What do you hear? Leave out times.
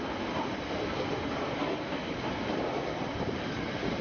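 Long freight train of container wagons loaded with waste containers rolling steadily past, wheels rumbling and clattering over the rail joints with a few sharp clicks.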